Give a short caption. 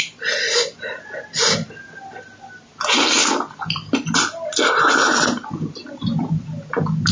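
Spicy instant noodles slurped off a fork.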